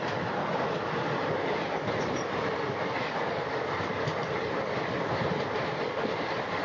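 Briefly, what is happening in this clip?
Haate Bazare Express passenger coaches rushing past on the adjacent track, a loud rush of wheel and rail noise with clickety-clack over the rail joints.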